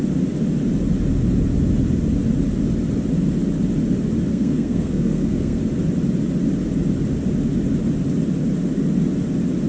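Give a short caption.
A machine running with a steady low drone that does not let up.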